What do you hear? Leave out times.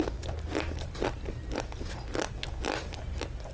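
Close-miked crunching and chewing of hard white sticks in the mouth.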